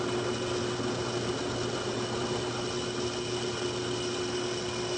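Handheld electric drill running at a steady speed, its twist bit boring through a cast aluminum collet tray. The drill's motor makes a constant, even whine throughout.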